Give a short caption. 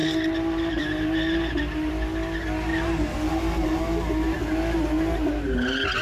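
Car engine held at high revs, its pitch wavering up and down, with tyres squealing as the car spins donuts in a burnout.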